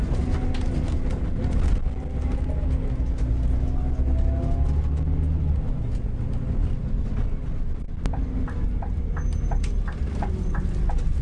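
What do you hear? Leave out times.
Scania Omniexpress coach's diesel engine and road noise heard from the driver's cab: a steady low running sound with a whine that rises and falls as the bus drives and turns.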